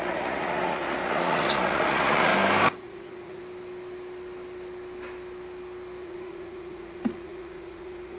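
A train running close by, growing louder, then cut off abruptly about two and a half seconds in. After that comes a quiet background with a steady electrical hum and a single sharp click.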